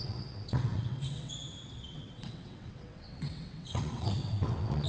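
Volleyball rally in a large indoor gym: a few sharp smacks of the ball off hands and arms, the loudest about a second in and two more near the end, with sneakers squeaking on the court floor in between.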